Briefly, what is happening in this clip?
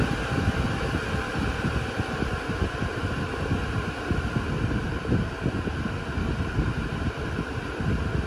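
Dell Compellent SCV2020 storage array's cooling fans running steadily with a loud rushing whir and several fixed whining tones.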